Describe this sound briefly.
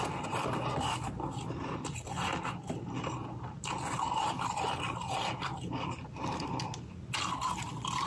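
A person biting and chewing freezer frost: a run of irregular crunches, some sharp and clicky, with short pauses between mouthfuls.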